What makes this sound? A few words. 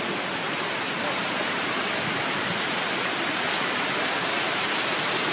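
background noise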